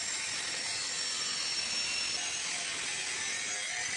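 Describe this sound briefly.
Handheld angle grinder cutting and grinding steel: a steady motor whine under a harsh grinding rasp, its pitch wavering as the disc is pressed into the metal.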